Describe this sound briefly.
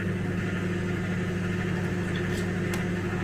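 A steady low hum, like an appliance or electrical hum.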